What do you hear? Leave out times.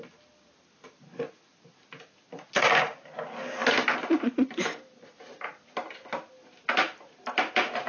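Small balls of a miniature tabletop pool table clacking against each other and knocking into the table's sides as a cat bats them about. The clacks come in irregular bursts with short pauses between.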